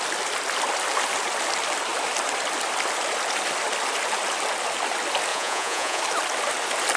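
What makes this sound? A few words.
creek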